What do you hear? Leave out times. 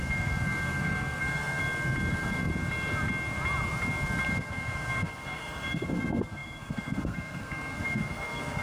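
Railroad grade-crossing warning bells ringing continuously, the crossing activated for an approaching Metra commuter train.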